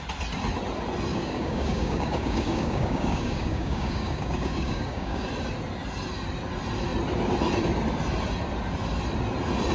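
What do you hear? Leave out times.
A freight train of covered hopper cars rolling past close by: a steady rumble of steel wheels on rail, with a regular clickety-clack and a faint thin wheel squeal held throughout.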